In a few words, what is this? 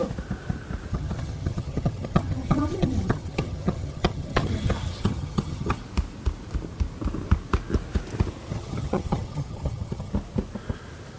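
voice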